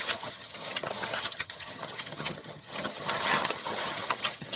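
Rustling and crinkling of a life jacket's clear plastic spray hood as it is pulled over the head and adjusted, with scattered small clicks.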